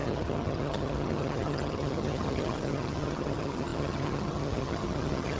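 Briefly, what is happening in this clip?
Steady rushing noise of wind on the microphone, with a few faint clicks.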